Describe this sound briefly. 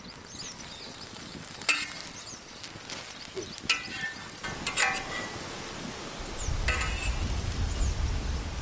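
Egg omelette sizzling on a hot griddle, with a metal spatula scraping and tapping against the griddle several times as the omelette is rolled.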